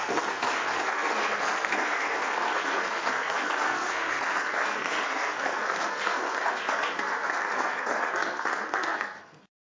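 Audience clapping hands in applause, a dense, steady crackle of many hands, that cuts off suddenly near the end.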